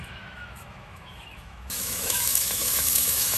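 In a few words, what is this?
frying food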